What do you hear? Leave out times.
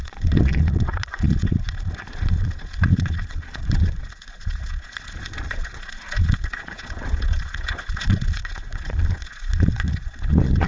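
Underwater sound picked up by a GoPro hanging on a fishing line: irregular, muffled low surges of water moving against the swaying camera, with faint clicks higher up.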